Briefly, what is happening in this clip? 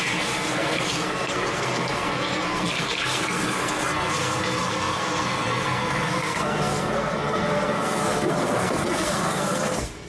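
Pull-down kitchen faucet sprayer running, a steady spray of water rushing onto the bottom of the sink as the sink is rinsed out.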